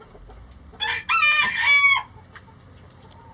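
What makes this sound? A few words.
chicken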